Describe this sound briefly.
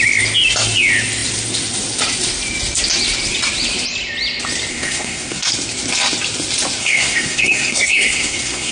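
Chela fish pieces frying in hot oil in a wok.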